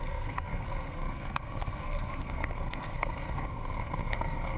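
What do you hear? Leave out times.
Off-road vehicle's engine running steadily as it drives over a bumpy dirt trail, picked up by a hood-mounted action camera. Frequent small knocks and rattles run through it.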